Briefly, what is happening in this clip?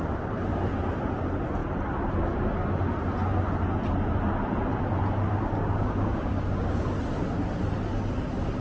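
Steady city street traffic.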